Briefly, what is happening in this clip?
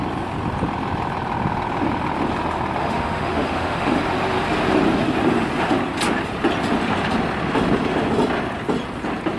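Heavy diesel engine of a Scania R450 tipper truck running as it drives and manoeuvres over gravel, with a few sharp clicks and knocks.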